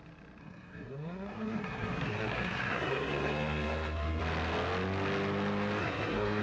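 Motorboat engine revving up about half a second in, then running loud and steady at speed, its pitch sweeping up and then holding.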